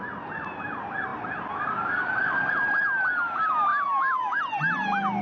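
Police car sirens: a rapid yelp, about five sweeps a second, overlapping a slow wail that falls, rises and falls again.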